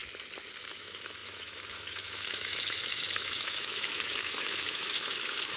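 Lamb ribs frying in hot rendered lamb-tail fat in a kazan: a dense sizzle with fine crackles that grows louder over the first two or three seconds, then holds steady.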